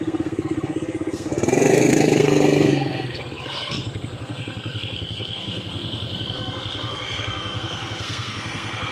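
A Mitsubishi Fuso truck's diesel engine is running under heavy load with a sugarcane cargo, throbbing with a steady, rapid pulse as the truck crawls forward. About a second in, the sound swells much louder for just over a second, then settles back to a steadier, quieter run.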